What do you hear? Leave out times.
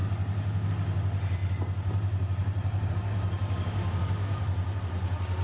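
WDP4D diesel-electric locomotive's EMD 16-710 engine running under power as it passes, a loud steady deep drone.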